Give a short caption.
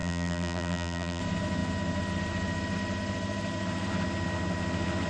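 Steady drone of a news helicopter heard from inside its cabin: an even low hum with a faint high whine and hiss, unchanging throughout.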